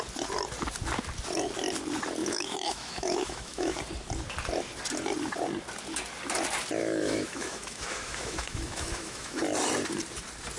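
Young pigs grunting close up in many short grunts, with a longer pitched grunt about six and a half seconds in and a louder, harsher call near the end.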